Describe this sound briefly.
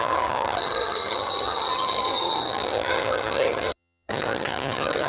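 Basketball dribbling on a hardwood gym floor under a steady din of crowd voices echoing in the hall.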